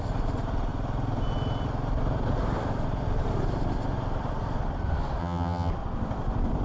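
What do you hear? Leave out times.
Royal Enfield Himalayan 450's single-cylinder engine running at steady cruising speed on the open road, heard with wind and road noise on the bike-mounted camera.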